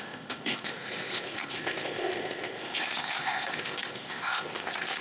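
Fingers folding and popping a small cardboard blind box into shape: a handful of light clicks and scrapes of card against card.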